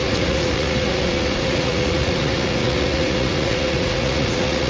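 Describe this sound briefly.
Room air conditioner running with its compressor under pressure: a steady hum with several held tones under the fan's airy rush.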